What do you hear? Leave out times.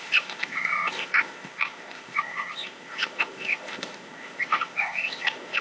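Helmeted guinea fowl calling.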